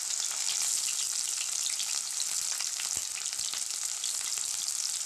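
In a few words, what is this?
frying onions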